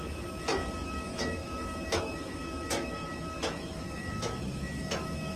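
Steady multi-tone whine of a parked jet airliner on the apron, with sharp footsteps clicking evenly at about three every two seconds.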